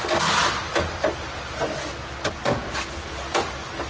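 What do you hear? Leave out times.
Sharp clicks and knocks of tools and metal parts being handled during hands-on work on a tractor's hydraulic fittings, over a steady low hum.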